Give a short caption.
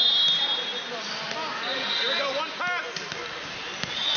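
Din of a volleyball tournament hall: many voices overlap while volleyballs are hit and bounce on the courts. Short high whistle blasts from referees sound several times.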